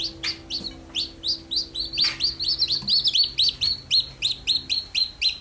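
Newly hatched chicks peeping: a steady run of short, high peeps, about four a second, several chicks overlapping.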